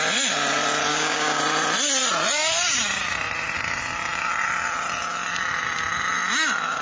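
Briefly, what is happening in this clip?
HPI Savage's LRP .32 big-block two-stroke nitro engine with a tuned pipe, idling and revving up repeatedly in sharp throttle blips that rise and fall in pitch as the truck drives. The owner says a defective O-ring on the high-speed needle was letting the mixture lean itself out.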